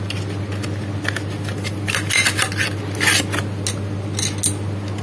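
Wooden colour pencils clicking and clacking against each other, their cardboard box and a hard stone floor as they are taken out of the box and handled. A quick cluster of sharp clacks comes about two seconds in, with scattered lighter clicks and rustles around it.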